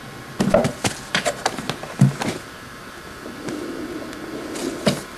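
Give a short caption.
Siamese cat scrambling at a painted play box, making irregular knocks and bumps against its walls.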